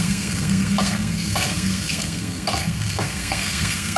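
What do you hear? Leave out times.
A slotted metal spatula scraping and clacking against a metal wok while squid and green chillies sizzle in oil.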